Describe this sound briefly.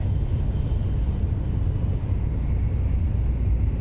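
Tokaido Shinkansen passenger car at speed: steady low rumble of the running train heard inside the cabin, with a faint high whine on top.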